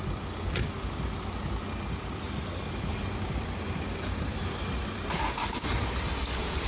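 Street traffic: a steady low rumble of cars on a city boulevard, with a short click about half a second in.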